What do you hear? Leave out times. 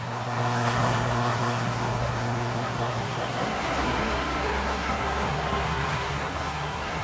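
Fire engines driving in convoy on a wet road.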